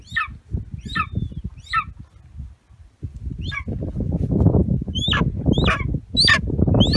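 Young golden eagle calling: about eight short, high, thin calls, each sliding sharply down in pitch. A low rumbling noise sits under the calls in the second half.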